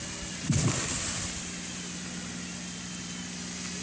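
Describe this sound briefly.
Shallow creek running over rocks, under a steady low mechanical hum, like an idling engine.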